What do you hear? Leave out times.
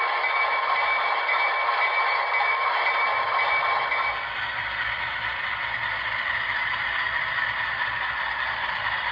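HO scale diesel locomotive model running with its sound decoder playing diesel engine sound through its small speaker, over the clatter of its wheels and drive on the track.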